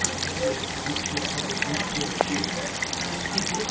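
Water trickling steadily into a garden pond, with a low steady hum underneath and a brief click about halfway.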